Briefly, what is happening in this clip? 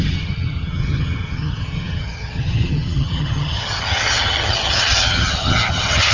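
Twin model jet turbines on a large Dassault Falcon 20 scale model whining in flight.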